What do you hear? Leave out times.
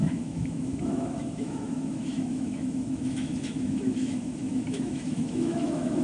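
Puppies eating kibble from steel bowls in a feeder stand.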